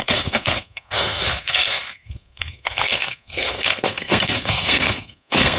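Plastic bag crinkling and rustling in irregular bursts with short pauses, as mushrooms are packed into it by hand.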